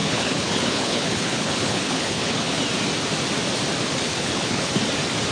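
Steady, even outdoor background hiss, with a single faint tick about four and a half seconds in.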